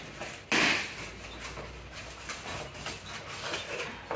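Small cardboard boxes being handled and unpacked: a sharp knock about a second in, then light rustling and scraping of cardboard, and another smaller knock near the end.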